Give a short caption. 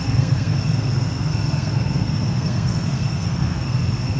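Steady, unbroken background noise: a low rumble with a constant high-pitched whine over it. No distinct animal calls stand out.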